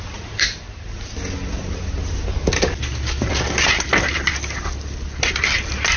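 A single sharp snap as diagonal cutters snip through a plastic cable tie on a bundle of braided wiring, followed a couple of seconds later by soft rustling and a few light clicks as the sleeved cables and their connectors are handled and laid out.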